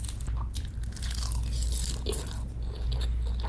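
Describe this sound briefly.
Close-miked eating: steady chewing, with bites into crunchy chonggak radish kimchi.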